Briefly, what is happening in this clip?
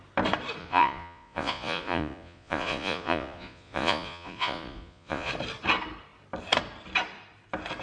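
Kitchen knife slicing a spring onion on a chopping board.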